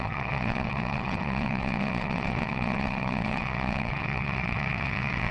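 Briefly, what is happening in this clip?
Quarter midget race car's single-cylinder Briggs & Stratton Animal engine running steadily at racing speed, heard close from the car itself.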